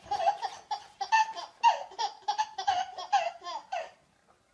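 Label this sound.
baby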